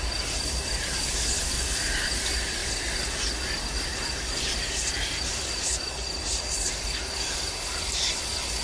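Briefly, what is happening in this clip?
Haunted-house night ambience: a deep low rumble under a steady high cricket-like trill, with scattered short high chirps.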